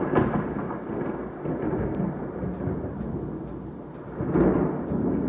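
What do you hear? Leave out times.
Thunder during a thunderstorm.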